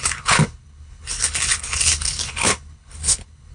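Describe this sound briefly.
Thin Bible pages being leafed through: a series of short papery rustles and flicks.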